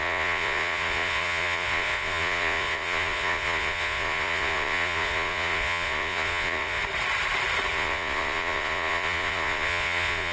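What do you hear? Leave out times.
Motorcycle engine running steadily at highway cruising speed, heard from on board the bike, mixed with constant wind and road noise.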